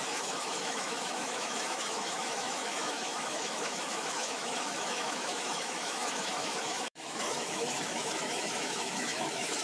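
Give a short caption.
Heavy rain falling steadily on a corrugated zinc roof, an even, dense patter.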